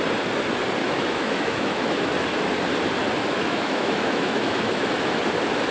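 River water rushing steadily, an even hiss.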